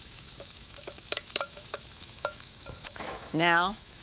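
Cooked onions being scraped and tipped out of a glass bowl into a casserole: soft scraping with scattered light clicks and taps, and one sharper click about three seconds in.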